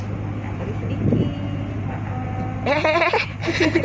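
A steady low hum throughout, with a short thump just after a second in and a brief voice sound near the end.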